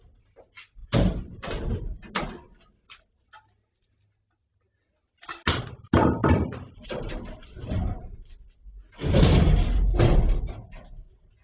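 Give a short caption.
Repeated heavy blows and crashes as a barred iron window grille is battered out of a masonry wall with a long-handled tool.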